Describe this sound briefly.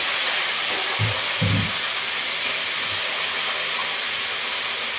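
Prawns sizzling in hot oil in a pan on the stove, a steady hiss that slowly dies down.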